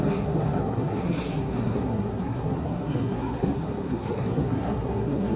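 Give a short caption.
SMRT C151 metro train running between stations, heard from inside the carriage.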